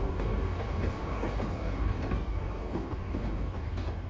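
Commuter train running along the rails with a steady low rumble, scattered clicks and clatter from the wheels.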